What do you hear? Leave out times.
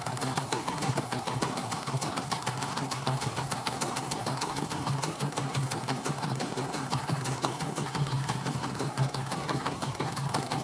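CNY E900-series computerized embroidery machine stitching at speed: a fast, even needle rhythm under a motor whine that shifts pitch several times as the design runs. The needle is grazing the worn presser foot, which the repairer says makes the machine give off a noise.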